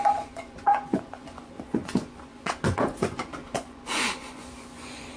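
Snuff tins being handled: a run of light clicks and taps, with a short breathy hiss about four seconds in.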